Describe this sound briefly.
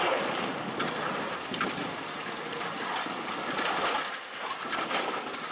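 Concrete silo wall being crunched by a long-reach excavator's demolition crusher jaws, with broken concrete and rubble crackling and clattering down in a steady hiss-like rush.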